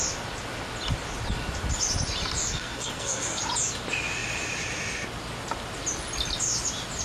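Many short, high chirps and calls from unseen birds in the tree canopy, overlapping one another, with one steady higher note held for about a second near the middle. A few low thumps sound in the first half.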